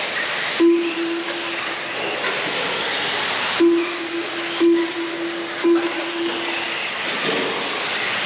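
Electric off-road RC cars running on the track, a steady whirring hiss of motors and tyres, with a low beep sounding several times, mostly about a second apart.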